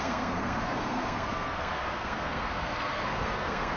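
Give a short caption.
Road traffic in a city underpass: cars, a bus and a pickup truck passing, a steady rumble of engines and tyres that swells as each vehicle goes by.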